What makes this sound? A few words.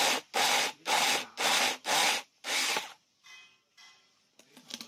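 chainsaw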